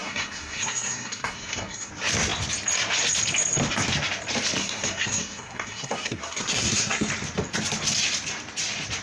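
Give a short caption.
Four-week-old pit bull puppies whimpering and scrabbling about in a plastic tub, with irregular clicks, scratches and chewing as they eat raw chicken gizzards.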